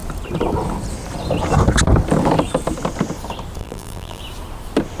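Gear knocking and clicking on a kayak's hull: a cluster of knocks and clicks about two seconds in, the loudest a single sharp knock, then a couple of lighter knocks near the end.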